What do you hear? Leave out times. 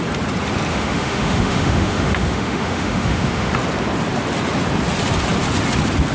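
Wind buffeting the microphone outdoors.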